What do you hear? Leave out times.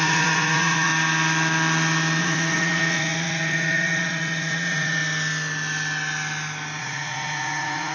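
Petrol-engined radio-controlled scale Dauphin helicopter with a four-blade rotor and Fenestron tail in flight.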